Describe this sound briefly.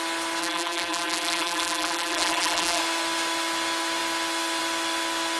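Steady hiss of compressed air from a gravity-feed paint spray gun spraying paint, with a constant whine under it.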